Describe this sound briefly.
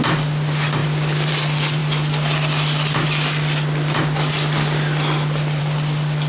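A folded sheet of white paper rustling and crinkling as it is handled and slid across a wooden table.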